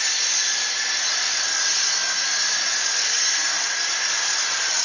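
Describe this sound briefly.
Handheld angle grinder with a sanding disc running continuously while grinding a terrazzo floor: a loud, steady hiss of the disc on the stone over a motor whine that drifts slightly in pitch.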